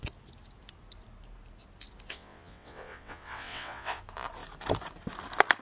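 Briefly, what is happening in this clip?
Plastic blister pack of a Hot Wheels car being torn open from its cardboard backing card: a few light clicks.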